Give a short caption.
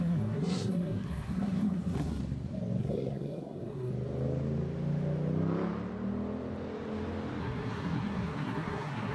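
Road traffic passing on a street, a steady rush of cars and tyres.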